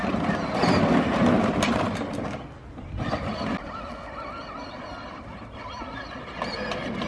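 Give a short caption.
Power Wheels Kawasaki ride-on ATV driving on its new 12-volt 18Ah sealed lead-acid battery: electric drive motors and gearboxes whining as the plastic wheels roll.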